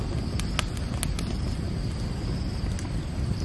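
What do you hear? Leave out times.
Wood campfire crackling with scattered sharp pops over a steady chorus of crickets.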